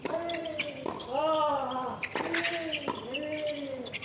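Tennis ball hit back and forth in a doubles rally on a hard court: about five sharp racket strikes and bounces spaced under a second apart. Between the shots come drawn-out vocal cries, each lasting about half a second.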